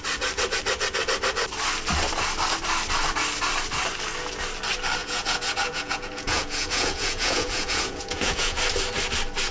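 Wood stain being rubbed into bare holly wood with a gloved hand: quick, repeated rubbing strokes of glove on wood.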